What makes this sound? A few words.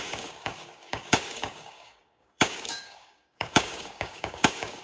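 gunshots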